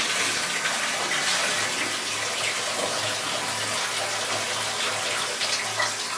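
Bathtub filling from a running tap: a steady rush of water with a low hum underneath.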